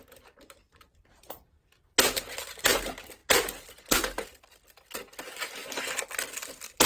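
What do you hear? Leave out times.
Plastic Barbie toy cassette player being smashed again and again: repeated hard blows with plastic cracking and breaking, in clusters with short pauses between.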